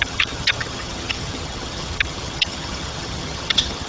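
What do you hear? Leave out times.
Underwater ambience through a diving camera.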